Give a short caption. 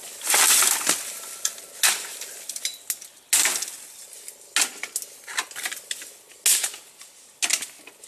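Dry sticks snapping and cracking by hand as firewood is gathered, with sharp cracks at irregular intervals and dry brush and leaves rustling between them.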